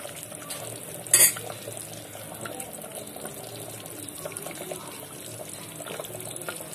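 Chicken curry simmering in a pot, a faint steady bubbling, with one short clink about a second in.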